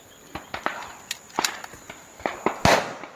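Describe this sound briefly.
Shotgun shots during a dove shoot.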